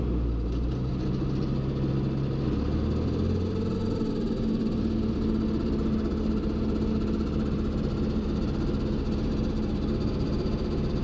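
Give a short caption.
Tractor engine running steadily, powering a hay grinder on a test run after its drive chain sprockets were realigned.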